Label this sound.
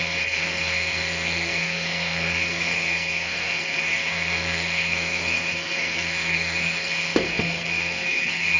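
orbital sander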